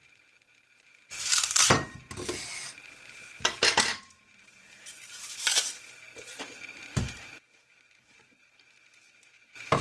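Meat cleaver chopping into an apple on a wooden cutting board: several sharp knocks, some in quick pairs, as the blade strikes through into the board.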